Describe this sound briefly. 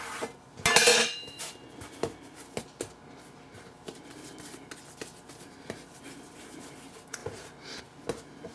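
Metal bench scraper cutting through bread dough and knocking on a wooden board, with scattered light clicks and scrapes.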